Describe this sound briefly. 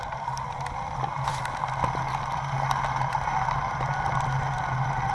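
Mountain bike rolling fast down a rocky dirt singletrack: a continuous buzzing rush with a steady low hum underneath, and many scattered clicks and knocks from the tyres and bike rattling over stones.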